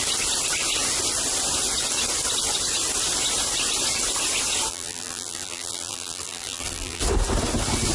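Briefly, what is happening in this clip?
Steady summer rain falling on thuja foliage, an even hiss of drops.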